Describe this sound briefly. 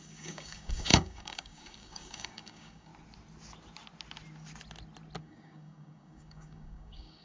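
Knocks and clicks from handling a spinning rod and reel.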